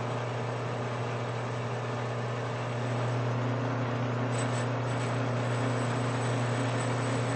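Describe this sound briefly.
Drill press running a wire cup brush against the painted steel ammo can lid, scrubbing it down to bare metal: a steady motor hum under the brush's harsh hiss.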